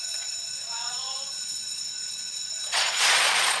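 Starting-gate bell giving a steady electric ringing that cuts off about three seconds in, as the stalls crash open with a loud burst of rushing noise from the horses breaking.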